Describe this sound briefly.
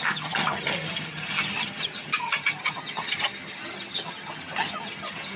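Chickens clucking on and off.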